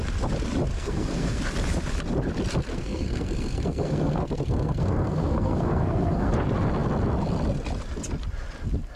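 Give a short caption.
Wind buffeting a GoPro camera in its housing, mixed with the rattle and knocking of a Specialized Chisel Comp hardtail mountain bike over rough trail.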